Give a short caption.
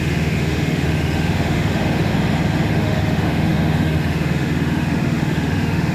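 Diesel engine of a Hidromek backhoe loader with about 32,000 hours on it, running steadily while the machine drives and works its front loader arm.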